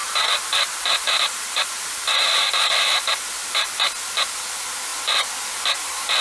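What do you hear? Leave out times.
Steady loud static-like hiss, flickering with brief dropouts throughout.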